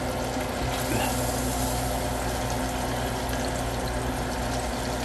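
Battered catfish pieces frying in a small pot of hot oil: a steady sizzle and bubbling, with a steady low hum underneath.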